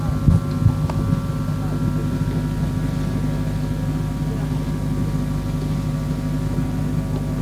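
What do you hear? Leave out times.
Steady droning hum made of several held tones, with scattered knocks and clicks.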